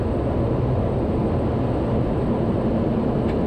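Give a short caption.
Steady drone of a Cessna 208 Grand Caravan's PT6A turboprop engine and propeller, heard from inside the cockpit in flight.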